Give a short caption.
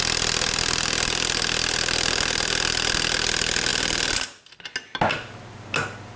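Cordless impact wrench hammering steadily on a Ford 8.8 differential's pinion nut, crushing the crush washer to set pinion bearing preload.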